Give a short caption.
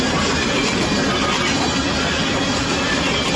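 Empty coal cars of a Union Pacific freight train rolling steadily past at track level: a continuous rumble with the wheels clattering over the rails, swelling slightly a few times as cars go by.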